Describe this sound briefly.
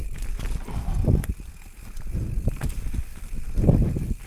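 Mountain bike riding down a rough trail: tyres rumbling over the ground.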